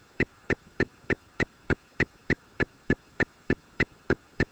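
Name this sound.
ticking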